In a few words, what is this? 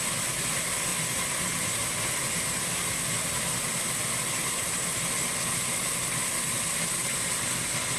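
factory machinery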